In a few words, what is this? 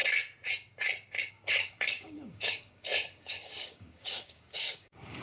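wok scraping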